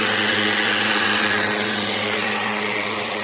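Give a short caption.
Gas-powered leaf blower running.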